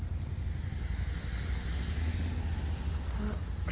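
Can-Am quad bike (ATV) engines idling with a steady low rumble.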